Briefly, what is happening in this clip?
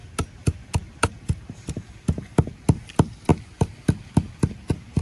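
Butt of a knife handle pounding coarse salt and chili in a ceramic bowl.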